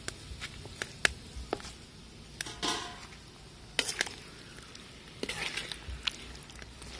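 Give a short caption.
Metal ladle knocking and scraping against a large metal wok while chicken legs are turned in sauce.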